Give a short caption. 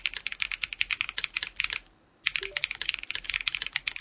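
Fast, continuous typing on a QK60 custom mechanical keyboard with lubed KTT Darling linear switches on a POM plate and GMK Grand Prix ABS keycaps: a full-foam build that sounds a little muted but still clacky. The typing stops briefly a few times.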